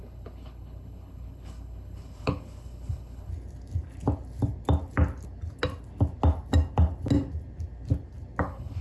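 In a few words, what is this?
spoon and bowl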